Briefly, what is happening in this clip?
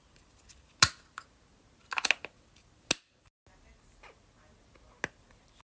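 Plastic skincare packaging being handled: several sharp single clicks and two short flurries of clattering and rustling, as of a cap being opened and the product being dispensed.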